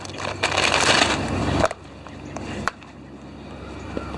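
Plastic ramen noodle packet crinkling as crushed dry noodles are handled, with two sharp clicks about a second apart, the first about two seconds in.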